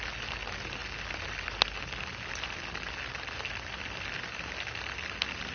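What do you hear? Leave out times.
Steady rain falling on wet asphalt and shallow puddles: an even, dense hiss of drops with no let-up. Two sharp ticks stand out.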